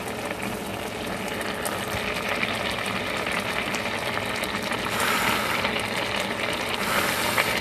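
A pot of bulgur wheat rice and peas with kidney beans bubbling at a rolling boil: a steady wash of bubbling that swells a little about five and seven seconds in.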